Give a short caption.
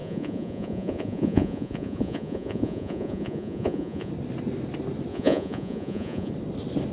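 Steady low rumble of a car on the move, heard from inside the cabin: engine and tyres on a rough, patched road, with a few short knocks scattered through it.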